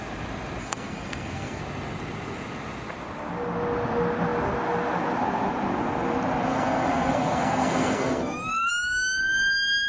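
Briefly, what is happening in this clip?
Ambulance siren on a slow wail, rising and falling in pitch, starting abruptly after road noise from passing traffic that swells before it.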